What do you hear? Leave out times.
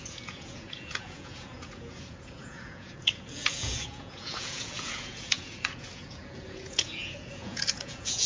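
A person chewing and biting on small cooked crab eaten by hand, with a dozen or so sharp crunches and clicks of shell scattered among the quieter chewing.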